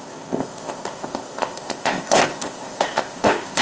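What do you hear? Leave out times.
Plastic toy ambulance rolled back and forth over an egg on a wooden floor: its plastic wheels clatter while the eggshell cracks and crackles under them. The dense clicking comes in several stretches.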